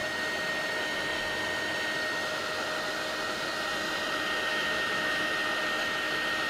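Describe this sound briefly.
Heat gun blowing hot air steadily onto a circuit board to reflow its solder: a continuous rushing hiss with a steady high whine over it.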